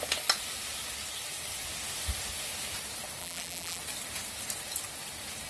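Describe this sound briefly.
Snails in their shells tipped into a hot aluminium pot and sizzling.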